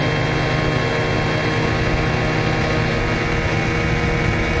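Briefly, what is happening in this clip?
Cheerson CX-20 quadcopter's brushless motors and propellers, heard close up from the drone's own camera.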